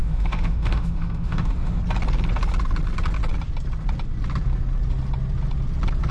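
Car driving, heard inside the cabin: a steady low engine and road drone with irregular knocks and rattles as it goes over a rough, potholed road.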